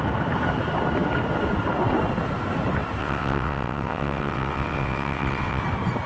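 Steady road noise from travelling along a busy road: a dense, even rush with faint high whines drifting slightly in pitch.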